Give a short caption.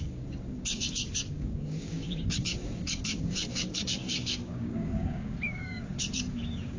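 Caged planduk semak babbler calling in repeated short bursts of rapid, very high-pitched notes.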